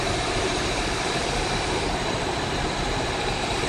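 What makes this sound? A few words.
road traffic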